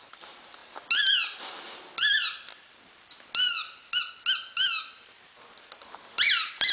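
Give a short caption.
Rubber squeaky toy squeezed over and over: many short, high squeaks at a steady pitch, often in quick pairs and runs.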